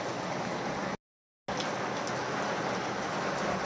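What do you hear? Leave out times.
Heavy rain falling steadily on a tiled courtyard, an even hiss with a few faint drop ticks.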